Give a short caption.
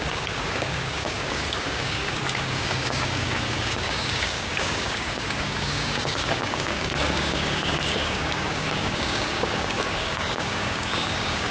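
Steady rain falling through tree foliage, with frequent sharp, irregular drop hits.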